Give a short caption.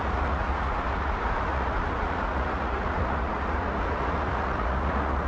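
Audi car driving through a road tunnel: steady road and traffic noise with a strong low rumble.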